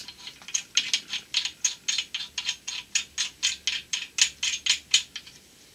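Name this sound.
metal tools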